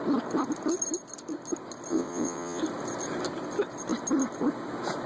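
A small dog digging in dirt, its paws scratching in quick, uneven strokes with short snuffling grunts in between, "a little industrial drill."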